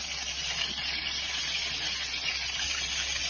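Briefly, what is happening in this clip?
Pastry rolls (briouat) frying in shallow hot oil in a frying pan: a steady, dense sizzle with crackling.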